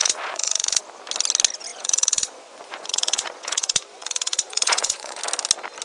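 A hand tool working a wooden board in a run of short rasping strokes, each a burst of rapid fine clicks lasting a fraction of a second, with a couple of faint knocks between them.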